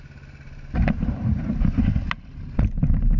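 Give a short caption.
Enduro dirt bike engines running at low revs.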